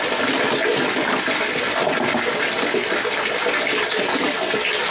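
A few short clicks of a white plastic cable tie being threaded and pulled tight around ficus roots and a rock, the loudest about two seconds in, over a steady rushing noise like running water.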